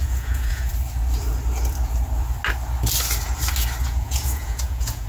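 Hands handling paper, wax paper and craft tools on a cutting mat: faint rustles and light taps, with one sharp click a little over two seconds in.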